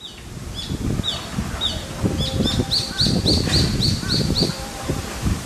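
A small bird chirping: short repeated notes, spaced out at first, then a quick even run of about seven notes near the middle, over a low, uneven rumble.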